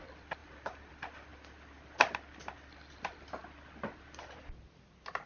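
Sharp metallic clicks, about two a second at uneven intervals and one louder near the middle, as a hex key is turned in hex-socket screws and taps them while they are driven down through a woofer's aluminium mounting frame.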